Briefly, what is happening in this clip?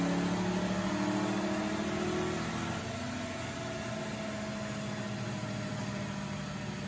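1994 Ford Mustang GT's 5.0-litre V8 on a chassis dyno in a baseline power run in third gear: running steadily.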